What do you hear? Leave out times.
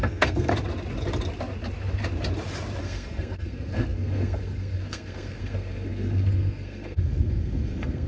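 Boat engine running steadily.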